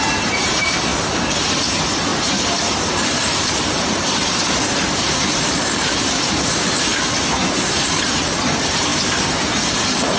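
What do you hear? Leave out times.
Steady hissing din of a shop full of laser tube cutting machines running, cutting stainless steel tubes, with scattered knocks and clanks.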